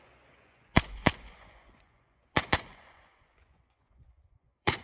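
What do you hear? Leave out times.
JP Rifles JP-5 9mm pistol-caliber carbine firing a USPSA stage: strings of rapid shots, many in quick pairs, with short echoes.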